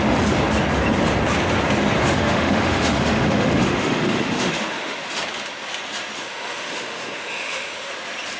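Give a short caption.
Loaded CSX open-top hopper cars of a stone train rolling past at close range. Their wheels make a steady rumble with a running clickety-clack over the rail joints.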